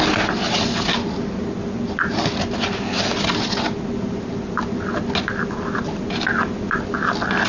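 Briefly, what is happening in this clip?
Wooden spoon stirring wet, loose bread dough in a stainless steel mixing bowl: irregular knocks and clacks as the spoon hits the bowl's side.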